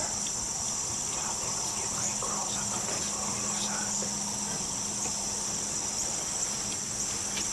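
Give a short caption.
Steady, high-pitched insect chorus that runs on without a break, over a low steady hum, with scattered sharp clicks and snaps.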